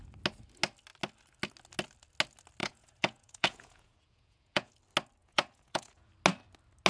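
Small hammer striking the concrete lining of an old safe and chipping it away: a steady run of sharp knocks, about two and a half a second, broken by a short silent gap about halfway through.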